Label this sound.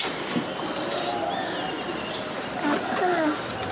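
ambience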